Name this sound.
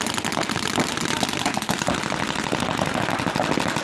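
paintball marker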